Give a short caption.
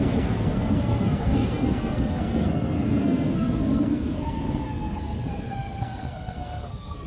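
CPTM Série 2070 electric multiple unit passing close by: a heavy rail rumble that builds, with sharp clicks from the wheels over the track.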